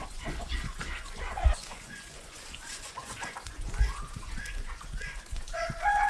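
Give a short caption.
Chickens clucking.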